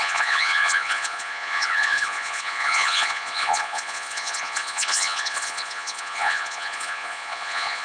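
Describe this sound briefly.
Fast-forwarded recording of workshop tidying: dense, rapid high-pitched chirps and squeaks with quick clicks and clatter of metal parts, thin and without any low end.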